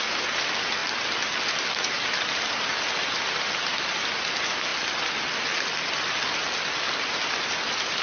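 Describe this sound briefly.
Steady rain-like hiss that holds even throughout.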